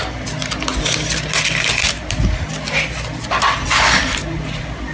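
Folded paper banknotes rustling and crinkling as they are taken out and unfolded by hand, in irregular spells that are loudest about two and four seconds in.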